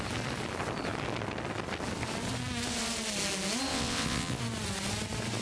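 Hubsan quadcopter drone's motors and propellers buzzing steadily, with wind noise on the microphone. The buzz dips in pitch and climbs back up about three and a half seconds in.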